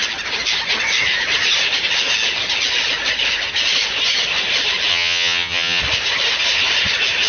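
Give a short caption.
A flock of gulls calling without pause while being fed, a dense tangle of high-pitched overlapping cries, with scattered flutters of wings.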